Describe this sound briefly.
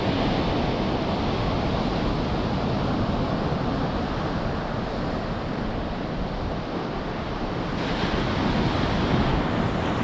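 Surf washing onto a sandy beach, a continuous rush of breaking waves, with wind rumbling on the microphone.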